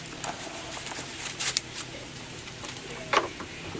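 Soft coated wheaten terrier puppy chewing and tearing crisp lettuce leaves: a few short, sharp crunches, a quick cluster about one and a half seconds in and the loudest a little past three seconds.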